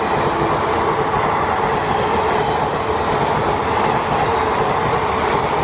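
Indian Railways express passenger coaches running past at speed: a steady rush of wheels on rail with a clickety-clack of wheels over rail joints, until the last coach goes by near the end.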